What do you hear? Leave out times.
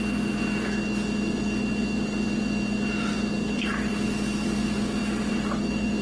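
Sub-ohm rebuildable dripping atomizer fired through a long draw and exhale: a faint hiss with a few soft pops of e-liquid on the hot 0.8 ohm coil, under a steady electrical hum.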